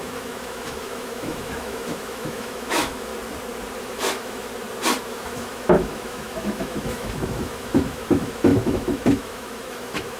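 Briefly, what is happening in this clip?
Swarm of honey bees buzzing steadily around a hive box.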